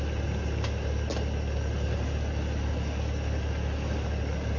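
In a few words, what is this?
drone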